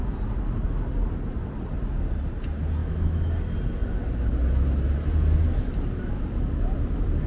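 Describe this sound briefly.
Street traffic.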